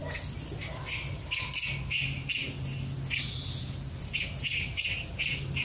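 Squirrel chattering: two runs of short, high calls, about three a second, with one longer note between them, over a faint steady low hum.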